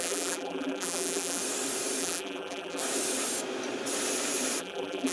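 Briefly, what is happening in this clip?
Airbrush spraying white base-coat paint onto a crankbait: hissing bursts of air and paint, started and stopped by the trigger many times with short pauses, over a steady hum.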